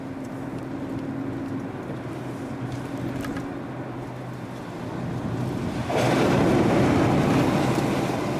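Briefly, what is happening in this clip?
Car driving on a wet road, heard from inside the cabin: the engine note rises and falls under a steady hiss of tyres on the wet surface.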